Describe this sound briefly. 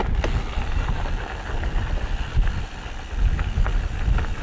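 Mountain bike riding over rough trail: a low rumble of wind buffeting the microphone and tyres on the ground, with scattered knocks and rattles from the bike.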